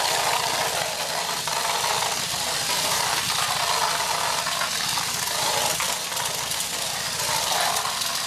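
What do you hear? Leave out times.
Crush Gear toy battle car's small battery-powered electric motor whirring, with a dense, steady clatter of its plastic wheels and parts as it spins and skids around a plastic arena. It runs unevenly, which the owner thinks may come from plastic burrs left on the wheels where he trimmed them with nippers.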